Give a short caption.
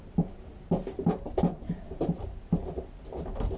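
Irregular light clicks and knocks of metal on the mower deck as the engine's mounting bolts are threaded in by hand from underneath.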